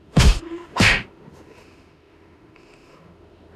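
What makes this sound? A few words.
cat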